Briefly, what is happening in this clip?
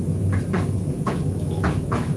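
A cat's paw tapping at a TV screen.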